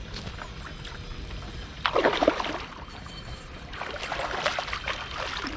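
A hooked pacu thrashing at the water's surface: a loud burst of splashing about two seconds in, then a longer, weaker run of splashing.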